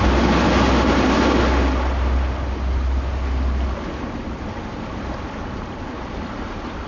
長潭里, Keelung City, Taiwan - the waves
Sound of the waves, On the coast
Zoom H2n MS+XY +Sptial Audio